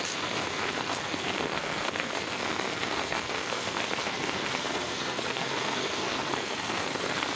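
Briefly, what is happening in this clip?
Heavy rain falling on a paved road, a steady hiss throughout.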